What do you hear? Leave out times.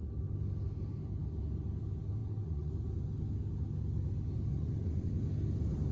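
Union Pacific 6507 leading a grain train: the steady low rumble of the locomotive and train, growing louder.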